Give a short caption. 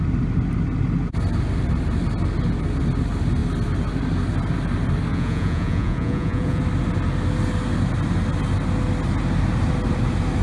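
Steady low engine rumble heard from inside a vehicle's cab.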